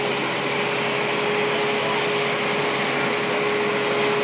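Tour boat's engine running with a steady hum and one constant tone as the boat comes in to dock.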